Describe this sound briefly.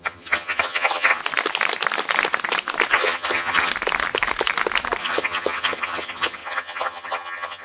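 The last notes of a jazz piece die away.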